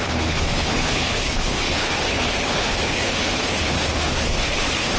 Made this recording to share with the community. Recorded what I was hearing outside my bedroom window. It's a combination of various sounds for about 33 minutes. I did normalize the track a little bit and added a Low Shelving EQ filter. There are mic bumps and movements that you'll need to take out or edit out. I hope it's may be useful for your project. The rustling sound coming from Palm Trees can be used for other types of trees blowing in the wind.